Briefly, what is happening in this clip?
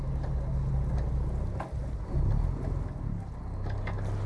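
A fishing boat's engine running steadily with a low rumble, with a few faint knocks over it.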